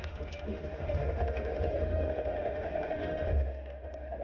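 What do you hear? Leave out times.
Knocks from a camera rig on a rock lobster pot over a low rumble.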